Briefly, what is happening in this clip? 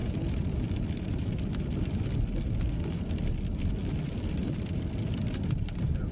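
Steady low rumble of a car driving on a wet road, heard from inside the cabin, with rain striking the windshield.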